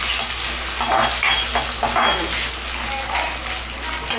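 Sliced onions and green chillies sizzling in hot oil in a kadai, being stirred. The spoon scrapes and knocks against the pan a few times.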